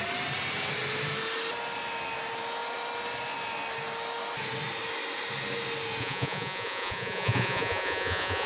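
Power drill boring holes through a wooden plank: a steady motor whine with the bit grinding through the wood, the pitch falling near the end.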